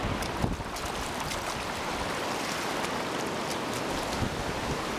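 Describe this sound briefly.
Shallow surf washing up the beach, a steady rush of water with wind buffeting the microphone, and a few short thumps.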